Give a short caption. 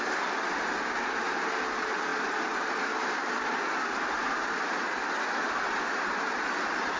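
Large congregation praying aloud all at once: many voices blend into a steady, even wash of sound in which no single voice stands out.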